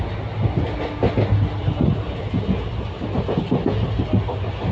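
Moving passenger train heard from inside the coach at an open barred window: a steady low rumble with the wheels clattering and knocking irregularly on the track.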